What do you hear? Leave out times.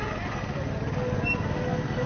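Busy market street: motorcycle and auto-rickshaw engines and a murmur of crowd voices.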